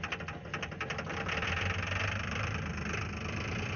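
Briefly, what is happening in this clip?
Six-cylinder diesel engine of an old wheel loader running just after start-up.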